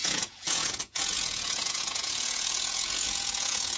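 Compact Milwaukee impact driver hammering a self-tapping stainless steel screw through a generator inlet box into the trailer's diamond-plate wall. Two short bursts come first, then it runs steadily for about three seconds and stops suddenly.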